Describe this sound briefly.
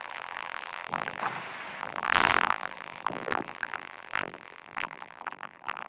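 Riding a loaded touring bicycle.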